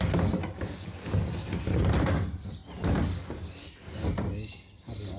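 Several knocks and thuds of things being handled, the loudest and longest about one and a half seconds in.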